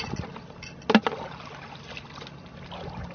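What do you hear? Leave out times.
Hands splashing and sloshing in a shallow muddy puddle while groping for fish.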